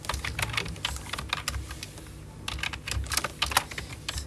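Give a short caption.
Typing on a computer keyboard.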